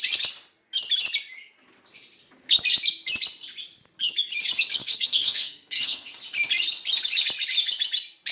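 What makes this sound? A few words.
lovebird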